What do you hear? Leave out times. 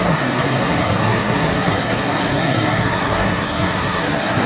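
Husqvarna Svartpilen 401's single-cylinder engine running at a steady cruise, buried in a loud, steady rush of wind noise.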